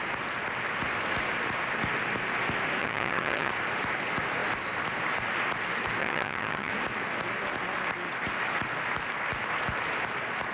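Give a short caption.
A large audience applauding steadily, dense even clapping.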